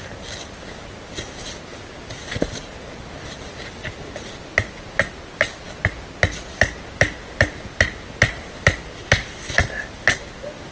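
A run of about fourteen sharp strikes, a little over two a second and each with a brief ringing note, starts about four and a half seconds in. It is preceded by a few scattered softer knocks.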